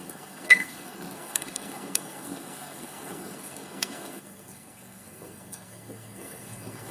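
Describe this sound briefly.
Metal spoon stirring shredded cabbage and carrot with mayonnaise in a glass bowl, with irregular sharp clinks of the spoon against the glass.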